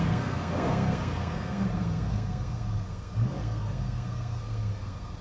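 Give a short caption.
Truck driving in a parking structure.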